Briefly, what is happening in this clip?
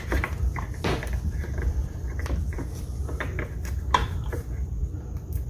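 Scattered small clicks, taps and rustling of a cord being handled and pressed into the plastic cable-management cover on a full-motion TV wall-mount arm.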